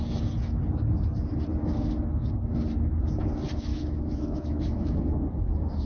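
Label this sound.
leaves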